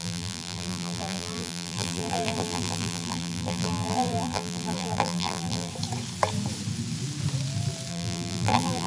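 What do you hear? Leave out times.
Lamb sizzling in a hot pan while it is stirred, with many sharp clicks and scrapes of the utensil against the pan over a steady frying hiss.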